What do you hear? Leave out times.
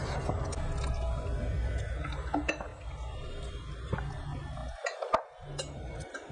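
Close-miked eating with the hands: fingers mixing and squishing rice with vegetable curry on plates, with chewing and wet mouth clicks.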